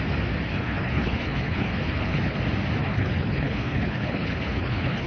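Steady, unbroken rumbling background noise, heaviest in the low end with a hiss above, with no distinct events.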